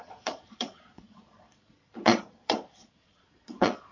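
A steel ladle clinking against the side of a stainless steel pot while stirring a thin wheat rava, dal and jaggery mixture, about six sharp knocks at uneven intervals.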